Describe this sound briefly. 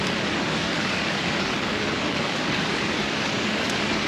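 Heavy rain falling in a steady, even hiss, heard from under an umbrella.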